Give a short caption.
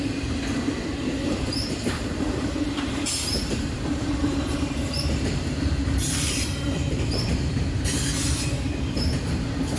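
Freight train rolling past.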